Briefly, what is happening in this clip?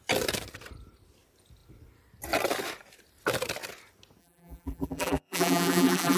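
Hand hoes chopping into and scraping soil in irregular strokes as a furrow is dug.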